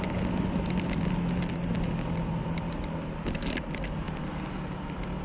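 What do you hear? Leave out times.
Motorcycle engine running steadily at cruising speed, with road and wind noise.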